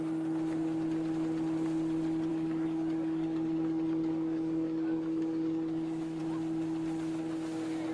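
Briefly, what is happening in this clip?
Vintage wooden threshing machine running at a steady speed, its belt-driven drum giving an even, unchanging hum.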